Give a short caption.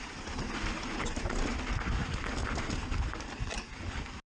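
Mountain bike riding fast over loose gravel and rocks: tyres crunching, the bike rattling with many sharp clicks and knocks, and wind buffeting the camera's microphone in a low rumble.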